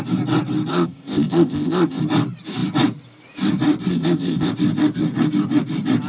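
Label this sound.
handsaw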